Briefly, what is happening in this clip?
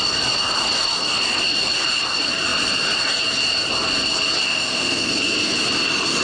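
F-16 fighter's Pratt & Whitney F100 turbofan at taxi idle: a steady high-pitched turbine whine over a constant rushing jet noise.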